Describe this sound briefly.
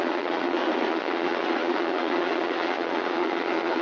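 Container flat wagons of a freight train rolling past close by.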